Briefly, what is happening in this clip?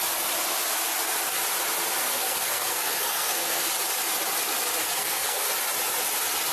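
A thin free-falling waterfall splashing into a shallow rock pool: a loud, steady hiss of falling water whose tone slowly sweeps up and down.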